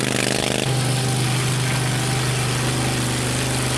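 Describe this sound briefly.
Engine of a small homemade tracked vehicle running at a fairly steady pitch as the vehicle drives over rough, rocky ground.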